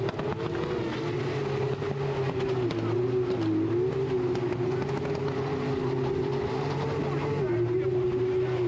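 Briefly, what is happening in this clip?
Toyota Altezza's swapped-in V8 engine held high in the revs while drifting, its pitch repeatedly dipping briefly and climbing back as the throttle is worked.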